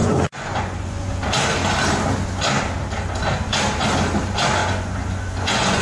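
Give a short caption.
Diesel dump truck engines idling with a steady low hum, with occasional knocks and a brief high hiss.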